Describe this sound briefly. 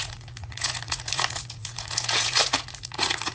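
Paper stationery crinkling and rustling as it is handled, in bursts with short pauses, over a steady low hum.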